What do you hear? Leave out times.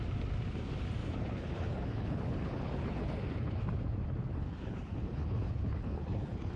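Ride on an electric mountainboard over a gravel and dirt forest trail: wind buffeting the microphone over a continuous rumble of the wheels, with a faint whine that rises and falls with speed.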